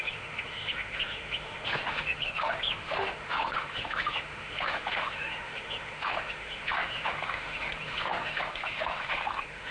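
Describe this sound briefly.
A large flock of shorebirds calling all at once.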